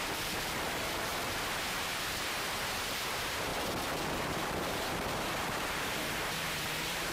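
Rotax DD2 kart's two-stroke engine revving on track, heard faintly under loud wind rush on the microphone, its pitch rising and falling and climbing again near the end.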